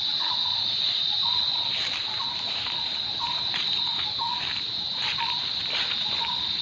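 Insects droning: a steady high-pitched buzz. A short chirp repeats about once a second over it, with a few faint clicks and rustles.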